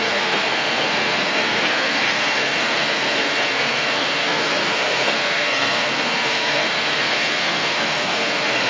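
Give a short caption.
Automatic A4 paper roll-to-sheet cutting and ream-wrapping machine running with a loud, steady mechanical noise.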